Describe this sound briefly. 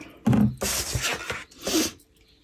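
Paper and cardstock being handled and pressed down on a scoring board.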